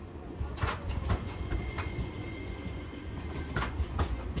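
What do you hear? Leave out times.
Hiroshima Electric Railway Green Mover Max (5100 series) low-floor articulated tram passing close by at low speed. It makes a heavy low rumble, broken by a string of sharp clacks as its wheels run over the rail joints and crossings of the track junction.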